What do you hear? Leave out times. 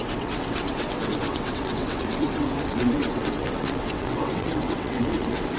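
A toothbrush scrubbing a Maine Coon cat's teeth: bristles scratching and clicking against the teeth in quick, irregular strokes.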